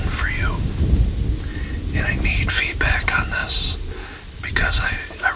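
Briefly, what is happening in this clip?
A man speaking in a whisper throughout, over a steady low rumble.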